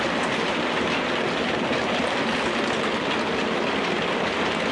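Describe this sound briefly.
Model railway trains running on the layout's track: a steady, dense rattle of small wheels over rail joints and pointwork.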